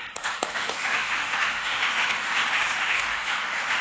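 Audience applauding: a few scattered claps at first, then steady clapping from about a second in.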